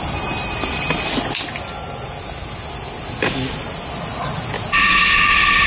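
Forest insects, cicadas or crickets, in a steady high-pitched chorus of several held tones, with one sharp click about one and a half seconds in. Near the end the chorus cuts abruptly to a different, lower set of steady tones.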